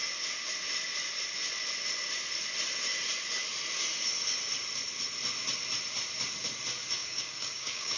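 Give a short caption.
Large vertical band saw running and ripping a timber plank lengthwise.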